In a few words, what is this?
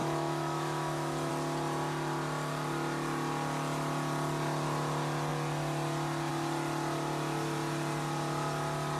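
tractor engine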